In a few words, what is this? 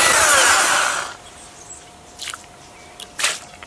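paddle mixer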